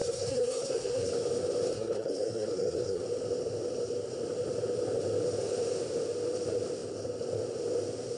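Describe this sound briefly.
A vehicle's engine running steadily while driving, mixed with steady tyre and wind noise from a dirt road.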